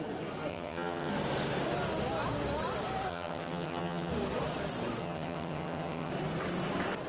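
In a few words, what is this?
vehicle engine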